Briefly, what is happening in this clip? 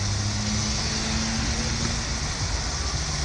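Fountain jets splashing steadily into a water-filled basin, a continuous hiss of falling water, over a steady low rumble.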